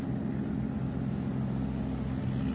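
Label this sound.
vehicle engine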